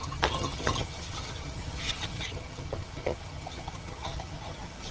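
Scattered light clicks and knocks from handling a fluid transfer pump and its hose fittings while new automatic transmission fluid is pumped in, over a low steady hum.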